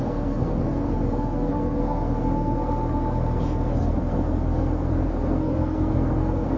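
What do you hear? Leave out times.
Vintage bus engine running steadily as the bus drives along, a low drone with a fainter whine that slowly rises and falls in pitch.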